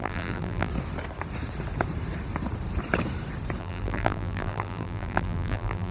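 Footsteps on a dirt path, faint and even, about two steps a second.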